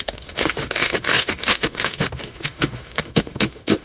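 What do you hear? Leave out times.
Hands squeezing, poking and pressing slime, making dense wet crackling and popping.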